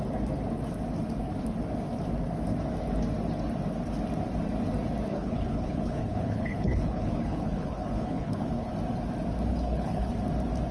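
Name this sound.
ambience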